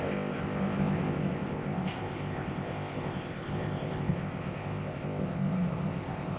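Electric commuter train of Athens Metro Line 1 running along the track, heard from inside the carriage: a steady rumble of the wheels on the rails with a constant low hum.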